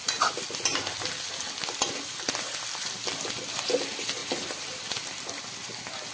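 Beef bone and chopped vegetables frying in a metal wok, sizzling steadily while a metal ladle stirs them, with scrapes and clicks of the ladle against the pan.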